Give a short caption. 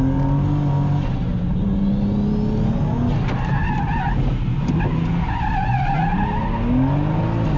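Toyota JZX100 Mark II's turbocharged straight-six revving up and down through a drift, heard from inside the car.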